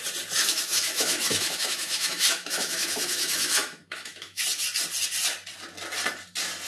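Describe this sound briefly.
Hand-sanding a bare wooden stair handrail with a small piece of sandpaper: quick back-and-forth rubbing strokes in long spells, broken by a few short pauses.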